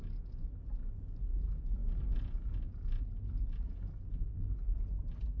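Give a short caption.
Steady low rumble of a car driving slowly over packed, rutted snow, heard from inside the cabin.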